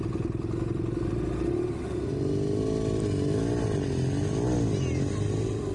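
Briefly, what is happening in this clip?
Adventure motorcycle engine running on rough ground.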